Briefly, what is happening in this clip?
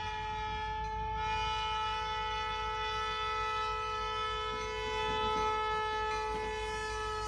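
Freight locomotive's air horn sounding one long, steady blast for the road crossing, with two brief breaks early on, over the low rumble of the diesel locomotives as they near and reach the crossing.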